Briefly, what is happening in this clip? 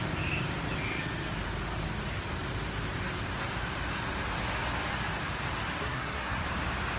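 Steady road traffic rumble, a continuous low hum of passing vehicles.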